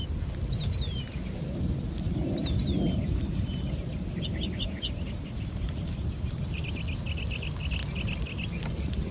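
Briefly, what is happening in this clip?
Northern mockingbird singing: a run of changing phrases of chirps, slurred whistles and quick repeated notes, over a steady low rumble.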